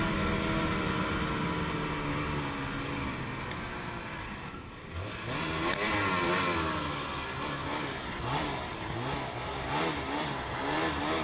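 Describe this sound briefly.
Snowmobile engine running under power at steady high revs.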